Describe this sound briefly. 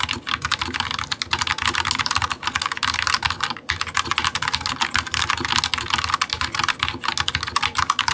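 Typing on a Dareu EK868 mechanical keyboard with Kailh Red linear switches: a fast, dense run of keystroke clacks.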